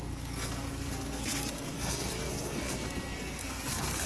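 Bags of garden soil being set down on a small truck's bed over steel mesh, giving a few sharp knocks: one loud knock about one and a half seconds in and two lighter ones near the end. A steady low vehicle rumble runs underneath.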